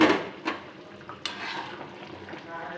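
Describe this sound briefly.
A utensil knocking and scraping against a metal kadhai as jackfruit curry is stirred.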